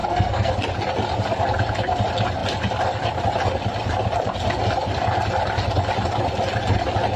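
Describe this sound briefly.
Engine running steadily.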